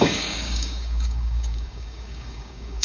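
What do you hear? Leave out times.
Hands working small wires and connectors.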